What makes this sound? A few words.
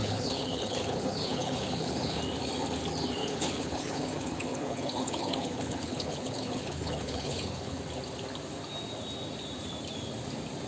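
aquarium water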